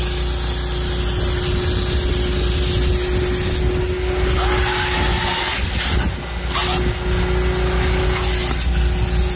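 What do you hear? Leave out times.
Carpet extractor running, its vacuum motor giving a steady hiss and hum as the wand pulls water out of fabric upholstery and carpet.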